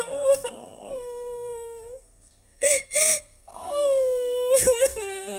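A woman's feigned crying: two long drawn-out wails with a pair of sharp gasping sobs between them, put on as a prank.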